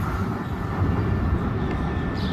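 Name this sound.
light-rail train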